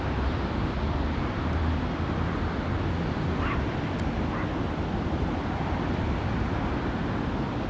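Steady low rumble and hiss of wind on the microphone and surf, with two brief faint animal calls about three and a half and four and a half seconds in.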